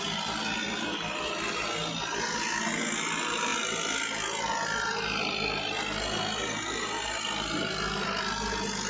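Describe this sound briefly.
Farm tractor's diesel engine running steadily as the tractor drives along, heard from the driver's seat.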